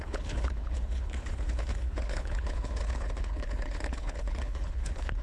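Wind buffeting the microphone of a rider on a Segway Ninebot electric kick scooter, with the scooter rattling and clattering over brick paving in rapid irregular clicks from about half a second in.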